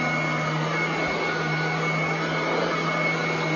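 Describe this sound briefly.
Royal commercial upright vacuum cleaner running on carpet as it is pushed back and forth, making a steady motor hum with a thin high whine above it.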